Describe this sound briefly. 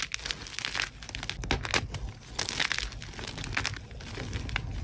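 Soft plain white gym chalk blocks being crushed and crumbled by hand: irregular sharp cracks and snaps as pieces break, between softer crunching and powdery crumbling.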